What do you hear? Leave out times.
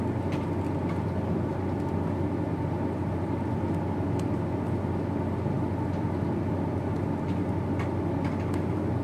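Steady low room hum with a few faint, scattered clicks of keyboard and mouse as code is edited.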